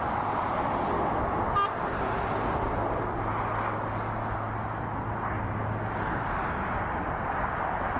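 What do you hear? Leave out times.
Road traffic on a dual carriageway: heavy lorries and cars passing, with an even rush of tyres on the road and a low diesel engine drone that comes and goes as the trucks approach.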